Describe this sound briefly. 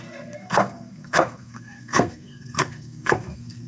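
Kitchen knife chopping onion on a wooden cutting board.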